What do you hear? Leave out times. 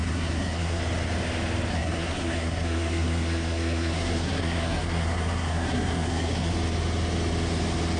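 Single-engine light aircraft's piston engine and propeller running steadily in cruising flight, heard inside the cockpit as a loud, even low hum with steady tones above it and a wash of air noise.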